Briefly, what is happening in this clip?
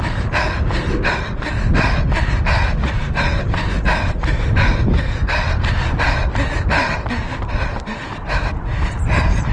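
A runner at hard tempo pace.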